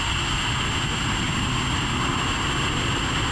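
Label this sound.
wind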